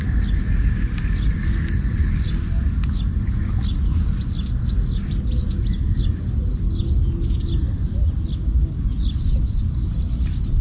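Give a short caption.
Outdoor insect chorus: a steady, high-pitched pulsing trill from several insects, over a constant low rumble.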